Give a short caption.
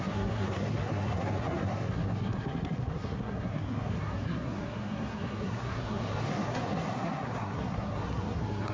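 Ford ambulance van and following vehicles driving off, engine noise growing louder and brighter as they accelerate past.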